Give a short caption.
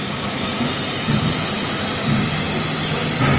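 A steady mechanical hum over a constant hiss, with a few faint knocks.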